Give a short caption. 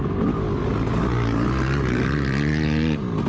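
Yamaha YZ250 two-stroke motocross engine under hard riding, its pitch climbing and dropping again and again as the throttle is worked and gears change.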